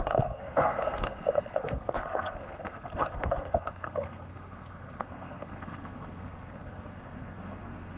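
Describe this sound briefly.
Wind rumbling on the microphone of a moving camera, with scattered knocks and clatter.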